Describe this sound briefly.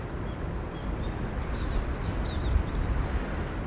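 Outdoor ambience.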